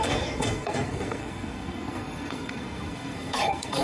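A few clinks and knocks of metal being handled in a steel food cart's compartment, the loudest a quick cluster near the end, over a steady background rush.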